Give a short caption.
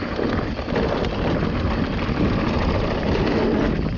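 Mountain bike descending a fast dirt trail: wind buffeting the camera microphone, tyres rolling over dirt and dry leaves, and frequent knocks and rattles from the bike over bumps.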